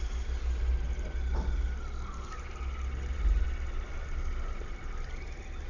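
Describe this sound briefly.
A spoon cutting into soft food in a glass bowl.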